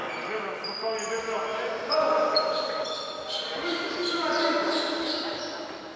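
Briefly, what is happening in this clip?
Basketball game sounds echoing in a sports hall: the ball bouncing, sneakers squeaking on the wooden court, and players' and spectators' voices.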